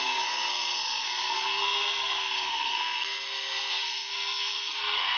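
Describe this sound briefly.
A few light knocks of wood being handled.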